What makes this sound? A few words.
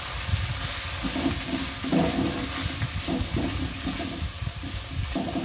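frying pan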